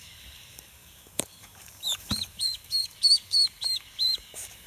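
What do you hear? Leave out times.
Five-week-old dwarf duckling peeping.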